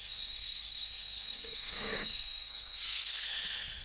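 Steady electrical hum and hiss from the microphone line, with a thin high whine held underneath. Two short, soft noisy puffs come about two and three seconds in.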